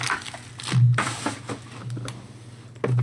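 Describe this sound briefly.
Plastic wrapping and wrapped trading-card packs crinkling and rustling as a sealed card box is opened and its packs handled and set down on the table, in irregular rustles with occasional tearing.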